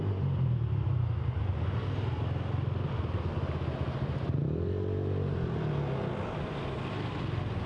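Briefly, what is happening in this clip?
Modified cars, among them a Nissan 350Z's V6 and Ford Fiestas, accelerating away one after another. Their engines rev up and drop back repeatedly.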